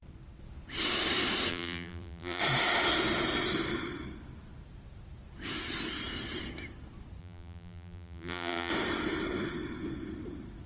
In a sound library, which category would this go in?
Sound effects > Human sounds and actions